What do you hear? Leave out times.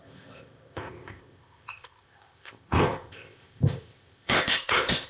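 Clanks as a glass baking dish is set onto a gas oven's rack and the oven door is shut.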